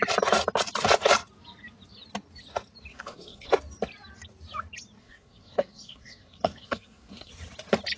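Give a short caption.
Grey francolin hens giving rapid short clucks while their chicks peep.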